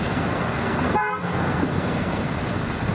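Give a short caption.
Steady street traffic noise.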